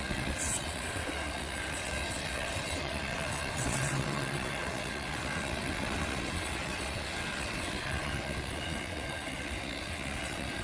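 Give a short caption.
A freight train's wagons roll past at speed with a steady rumble of wheels on rail.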